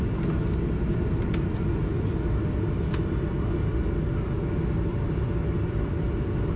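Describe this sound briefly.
Cabin noise of an Airbus A220 in its climb: the steady roar of its Pratt & Whitney PW1500G turbofans and the rushing air, heard from inside the cabin.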